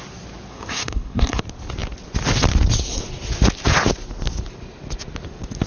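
Handling noise close to the microphone: a string of knocks, clicks and rustles starting about a second in, loudest in the middle. It is someone moving about and handling things at the desk.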